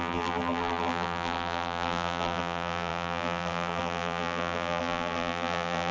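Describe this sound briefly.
Fire appliance engine running steadily at a constant speed, a continuous hum with no change in pitch, while it drives the pump feeding the hose jets.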